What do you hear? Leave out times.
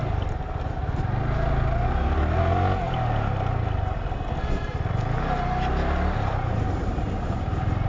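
Freshly serviced Yamaha R15's single-cylinder engine running as the bike is ridden slowly, its pitch rising and falling with the throttle.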